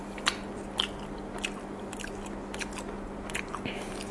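A person chewing a mouthful of baked macaroni cheese close to the microphone, with small wet mouth clicks about once or twice a second.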